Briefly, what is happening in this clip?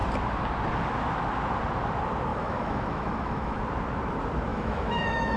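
Steady rush of street and traffic noise heard while riding a bicycle through city traffic.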